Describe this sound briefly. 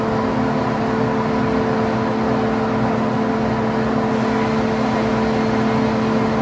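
Hand-held hair dryer running steadily, a constant motor hum under the rush of air, drying lace-wig glue until it is tacky.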